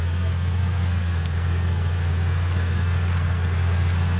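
Tractor diesel engine running steadily, a constant low drone with no change in pitch.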